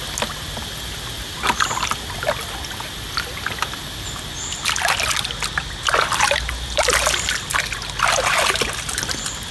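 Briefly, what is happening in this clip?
Shallow stream water splashing and sloshing in irregular bursts as someone wades through it, over a steady high-pitched hum.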